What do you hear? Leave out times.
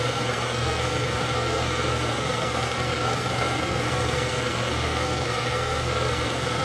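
Steady mechanical whirr of a Super 8 film projector running, with a constant low hum and a few fixed higher tones that never change in pitch or level.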